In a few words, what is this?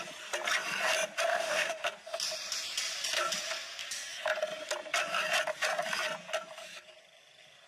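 airsoft gun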